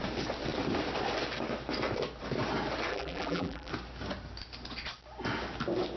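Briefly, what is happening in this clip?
Cardboard box flaps and plastic packaging rustling and crinkling as a parcel is opened by hand, with a few sharp knocks as things are set down on the table.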